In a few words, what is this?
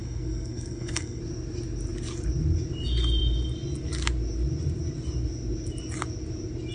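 tortoise eating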